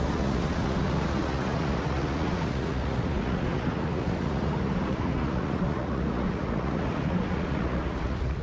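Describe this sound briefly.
Creek waterfall rushing steadily over rock boulders, loud and close, the water pouring over the climber's hands.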